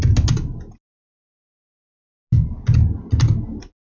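Keystrokes on a computer keyboard in two quick bursts, the first ending about a second in and the second from about two and a half seconds to near the end.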